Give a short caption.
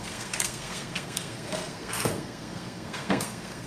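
Scattered light clicks and knocks of craft materials and tools being handled, with a few sharper taps, over a steady low room hum.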